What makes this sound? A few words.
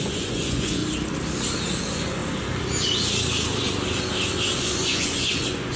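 bird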